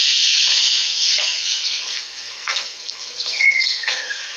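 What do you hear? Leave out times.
Birds chirping and calling.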